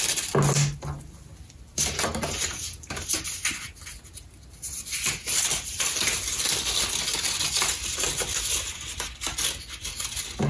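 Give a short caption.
Paper strips rustling and crinkling as they are bent into loops for a paper chain.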